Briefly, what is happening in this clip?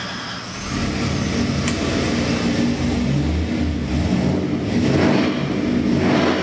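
Carbureted 327-cubic-inch Chevy LS V8 with a hydraulic roller cam running on an engine dyno.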